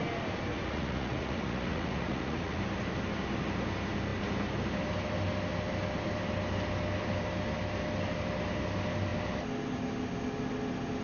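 Farm tractor running steadily while pulling a grain cart, heard inside the cab: an even mechanical drone with a few held whining tones that change pitch about nine seconds in.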